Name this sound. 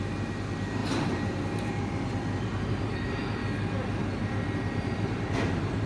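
ship engine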